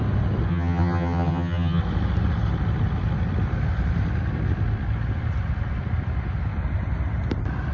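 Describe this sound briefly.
Heavy diesel engines of a dump truck and bulldozer running, with a reversing alarm beeping in three spells.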